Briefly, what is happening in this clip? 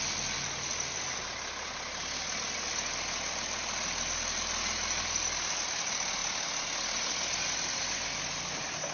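A 2007 Mack LE613 garbage truck's 12.0-litre inline-six diesel engine running at idle.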